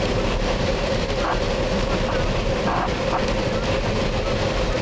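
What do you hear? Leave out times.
Steady road and engine noise inside a car driving fast, with a constant hum running through it.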